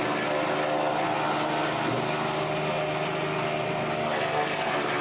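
JF-30 Evo chaff cutter, driven by an electric motor, running steadily while chopping green fodder stalks and blowing the chopped fodder out of its spout.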